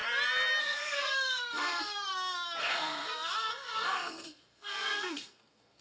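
Small dog giving long, wavering whining cries that slide down in pitch, about four in a row with short breaks between them.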